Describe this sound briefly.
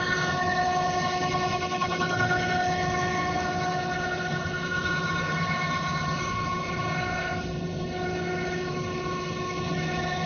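High-speed electric spindle of a 5-axis CNC router machining a wooden chair part: a steady high whine with several overtones over the hiss of cutting.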